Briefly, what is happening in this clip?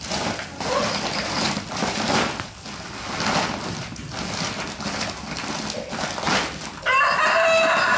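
Rustling and crinkling of a woven plastic sack being handled, in short irregular bursts.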